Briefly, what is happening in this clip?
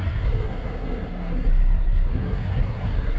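Mazda CX-9 SUV driving over soft desert sand.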